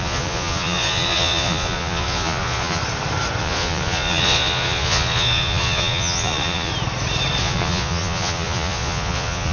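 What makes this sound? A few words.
animal call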